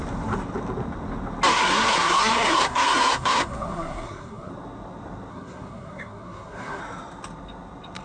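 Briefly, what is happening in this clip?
Loud, steady engine and road noise from vehicles at highway speed, broken by horn blasts.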